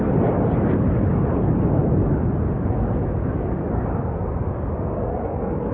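Military jet's engine noise during an airshow display, a steady, dense roar that eases off a little partway through.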